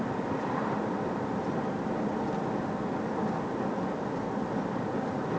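Steady tyre road noise on Bridgestone Regno tyres, heard inside a moving Toyota Corolla Touring Hybrid's cabin with the driver's window open about two centimetres.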